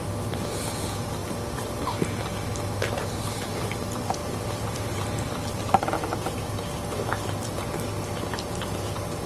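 Cairn Terrier mother licking her newborn puppy: soft, wet licking and smacking clicks over a low steady hum, with a sharper click about five and a half seconds in.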